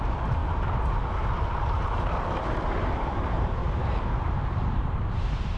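Steady rush of wind over the microphone with road and traffic noise while riding a bicycle, and a brief rise of hiss near the end.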